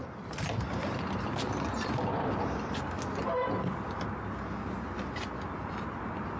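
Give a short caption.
An apartment door with a metal grille being worked: a sharp latch click, the door rattling.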